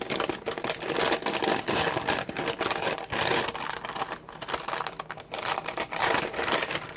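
A paper envelope is handled and opened by hand, crinkling and rustling in many quick, irregular crackles that die down near the end.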